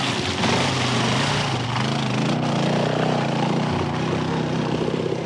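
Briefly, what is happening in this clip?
Enduro motorcycle engine running under load as the bike pulls through mud, its pitch wavering up and down with the throttle.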